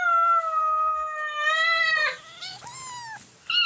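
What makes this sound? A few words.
cat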